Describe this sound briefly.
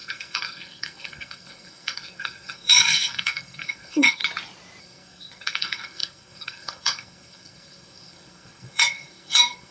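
Spoons clinking and scraping against bowls as slime is stirred, with a run of small taps and a few sharper clinks.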